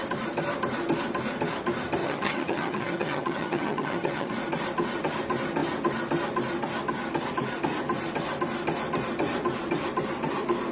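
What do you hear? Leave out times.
Power hacksaw cutting metal: the blade runs in steady, rhythmic rasping strokes over the hum of the machine.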